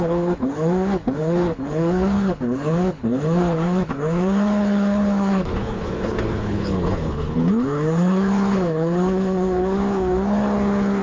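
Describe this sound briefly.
Can-Am Maverick X3's turbocharged three-cylinder engine revving up and dropping again and again as the UTV is driven hard around a dirt track and slid into turns with the handbrake.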